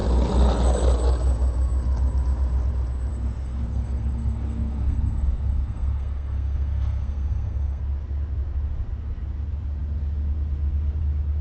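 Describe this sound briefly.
Radio-controlled N250 scale model airplane flying past.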